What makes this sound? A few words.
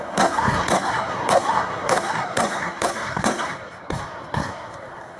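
shotgun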